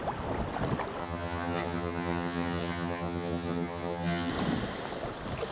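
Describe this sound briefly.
Small waves lapping and splashing against shoreline rocks, with wind buffeting the microphone.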